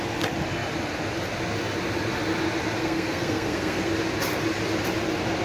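Steady machinery hum aboard a docked cruise ship: a constant drone under an even, airy hiss, like ventilation fans running.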